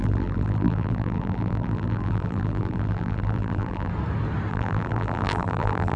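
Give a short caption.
Road traffic on a busy street: a steady rumble of car engines and tyres.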